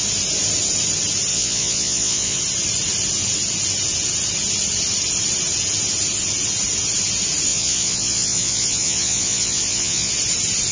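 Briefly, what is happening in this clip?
A steady high-pitched hiss at an even level, with a faint low hum beneath it.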